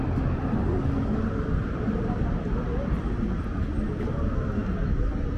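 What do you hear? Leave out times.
City street ambience: a steady rumble of road traffic.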